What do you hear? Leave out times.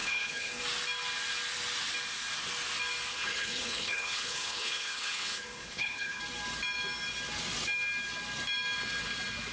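Steam hissing from Santa Fe #3415, a 1919 Baldwin 4-6-2 Pacific steam locomotive, with a few faint steady high tones over the hiss.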